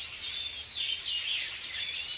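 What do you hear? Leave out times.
Tropical rainforest ambience: a steady high insect drone under frequent bird chirps and calls, with two brief runs of lower repeated notes.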